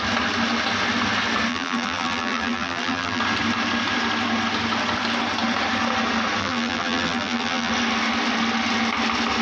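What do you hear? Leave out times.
Electric meat grinder running with a steady motor hum while grinding strawberries into pulp through its cutting plate.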